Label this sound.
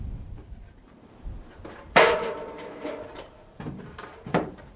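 wood knocking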